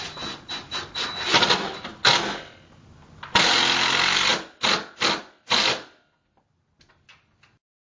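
Cordless power driver fastening hardware on a door: clicks and knocks in the first couple of seconds, then a run of about a second from the motor about three and a half seconds in, followed by three short trigger pulses.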